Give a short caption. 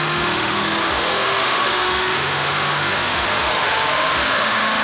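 Supercharged LS9 6.2-litre V8 at full throttle in a chassis-dyno pull, its revs climbing steadily from about 4,200 to 6,700 rpm through a 3-inch true dual exhaust. The engine is under about 17 to 18 psi of boost.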